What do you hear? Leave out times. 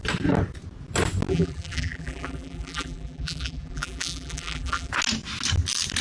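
Small metal clicks and clinks of hand tools and nuts being worked on the studs of a deck-height measuring plate fitted to a VW Type 1 cylinder.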